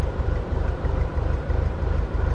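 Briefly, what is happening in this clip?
Diesel engine of an excavator running steadily close by, with even firing pulses and a strong low rumble.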